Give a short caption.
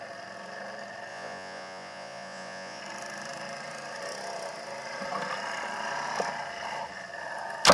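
ATV engine running under throttle while driving through a water-filled canal.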